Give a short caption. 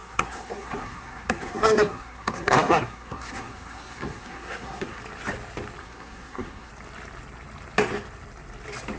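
A metal spatula stirring thick chicken curry in a metal pot, scraping and knocking against the pot in irregular strokes over a steady low hiss.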